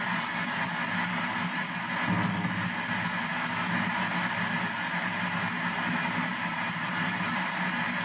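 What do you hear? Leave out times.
P-SB7 ghost box sweeping down the FM band in reverse sweep at 200 ms per step, its speaker giving a steady hiss of radio static.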